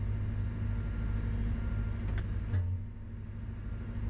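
Caterpillar wheeled excavator's diesel engine running steadily, heard from inside the cab while the boom and bucket are worked. There is a short knock about two and a half seconds in, and the engine hum eases for a moment after it.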